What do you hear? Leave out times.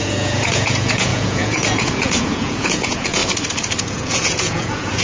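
Dry chanachur snack mix rattling inside a lidded plastic jar as it is shaken hard by hand to mix in the masala: quick, irregular clattering in spurts, with short pauses between shakes.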